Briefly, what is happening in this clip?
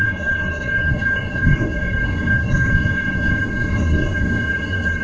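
A yellow diesel railcar and a 4000-class electric train rolling slowly toward the listener on curved track: a low uneven rumble of engines and wheels that swells and fades, under a steady high-pitched whine held at one pitch throughout.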